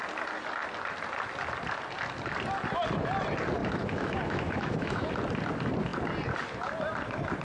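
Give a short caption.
Rugby players shouting and calling to each other on an open pitch, with many short taps and clicks scattered through.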